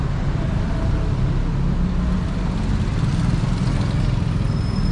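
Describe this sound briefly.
City road traffic: a steady rumble of passing vehicles.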